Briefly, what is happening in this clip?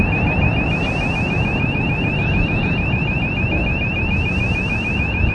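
Warning buzzer of an SMC TL55 solar lighting tower sounding a steady, rapidly pulsing high-pitched tone while the hydraulic mast lowers.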